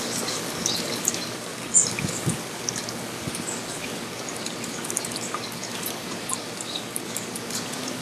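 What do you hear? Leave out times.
Garden water feature trickling over stones into a shallow pool: a steady flowing hiss dotted with many small drips.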